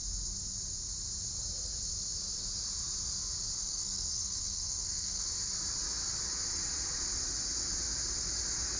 Baolin Rd., Linkou Dist., New Taipei City - Cicadas cry
Cicadas cry, Bird calls, traffic sound
Sony PCM D50